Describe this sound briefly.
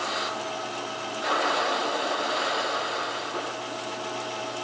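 Metal lathe running steadily with the hum and whine of its motor and gears, taking a cut off the flange of an aluminium pulley.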